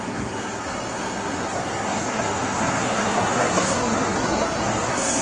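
Steady city road traffic: cars and buses passing on a multi-lane street, the rumble swelling a little midway, with a short high hiss near the end.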